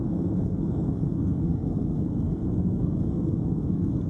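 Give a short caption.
Steady cabin noise of a Boeing 767-300ER in climb after takeoff: engine and rushing-air noise heard inside the passenger cabin, low and even throughout.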